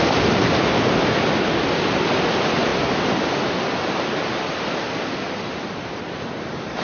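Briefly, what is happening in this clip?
Ocean surf breaking on the shore.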